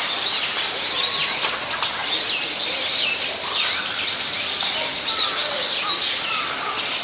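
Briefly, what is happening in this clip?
A chorus of small birds chirping, with many short high notes overlapping throughout over a steady background hiss.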